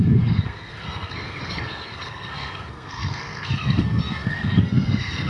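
A flock of little gulls calling, with many short, overlapping, squealing calls that grow busier about halfway through. Loud, irregular low rumbling bursts come in at the start and again in the second half.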